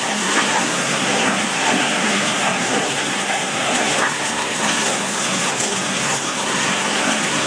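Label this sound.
conveyor discharge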